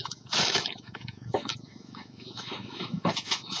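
A few brief rustles and light knocks from a clear plastic bag of paint bottles being handled and set down on a table, the loudest about half a second in, with smaller clicks near the end.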